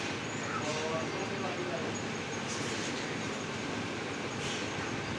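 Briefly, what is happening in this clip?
Steady rumbling background noise of a busy shop with indistinct voices, broken by a few short knocks.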